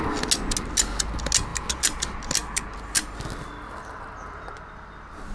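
Ratchet-strap hand winch being cranked, its pawl clicking about twice a second; the clicking stops about two and a half seconds in.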